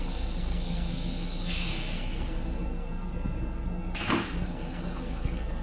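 Toilet of a Long Island Rail Road M7 railcar flushing: a steady hiss of rinse water into the stainless-steel bowl, with a short louder whoosh about four seconds in as the bowl empties. A steady low hum runs underneath.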